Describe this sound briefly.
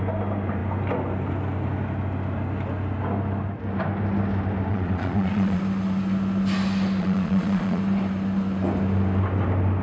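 Diesel engines of hydraulic excavators running at a steady hum.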